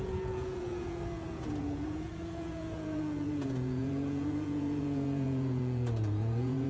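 A car engine running while driving. Its note slides slowly down, then dips and climbs again about three and a half seconds in and once more near the end.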